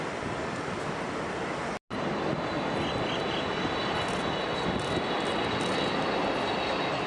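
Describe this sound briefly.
Jet airliner engines on final approach, low overhead. The Boeing 747-400 freighter's engines give a steady rumble with a high whine that falls in pitch as it passes. After a brief cut, a Boeing 777-300ER's engines come in with a high whine and a rising tone.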